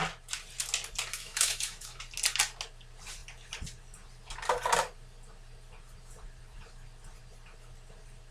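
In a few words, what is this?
plastic packaging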